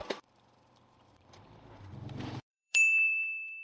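MIG spool-gun welding arc crackling, stopping about half a second in. Then a faint low hum, and near the end a single sharp, bell-like ding that rings down slowly.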